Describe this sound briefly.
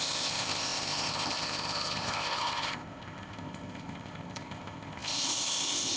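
Wood lathe spinning a large wooden bowl blank while a hand-held turning tool cuts across its face.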